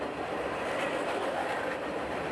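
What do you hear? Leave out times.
Freight cars of a long train rolling steadily past, steel wheels clicking over the rail joints with a continuous rumble and rattle.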